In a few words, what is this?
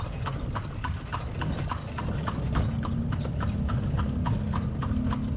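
horse hooves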